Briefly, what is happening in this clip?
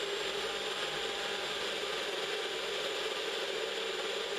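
NutriBullet blender motor running steadily, its blade blending ice, blueberries, banana and water into a smoothie. It starts suddenly and keeps an even, high whine throughout.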